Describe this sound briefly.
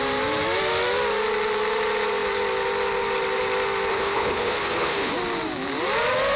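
Electric motors and propellers of a ZMR250 racing quadcopter, heard from its onboard camera: a loud, steady buzzing whine whose pitch swells and dips with the throttle, with several brief dips.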